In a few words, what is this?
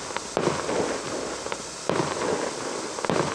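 fireworks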